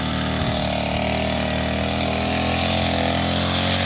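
Petrol string trimmer engine running steadily while mowing tall grass, its pitch wavering slightly with the load.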